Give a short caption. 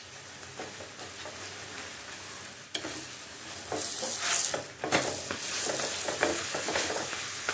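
Oiled methi paratha shallow-frying on a nonstick pan.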